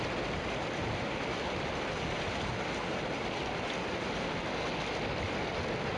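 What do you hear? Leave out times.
Steady rushing of turbulent water as the Severn Bore tidal surge floods up the river, with wind rumbling on the microphone.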